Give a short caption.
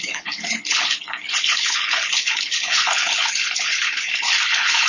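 Chicken pieces shallow-frying in hot oil in a frying pan: a faint, steady sizzle with fine crackling throughout.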